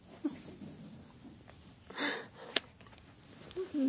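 A short breathy wheeze from one of the pets about two seconds in, among a few small clicks and brief low sounds.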